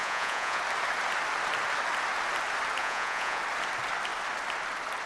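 Audience applauding, a dense steady clapping that thins and dies away near the end.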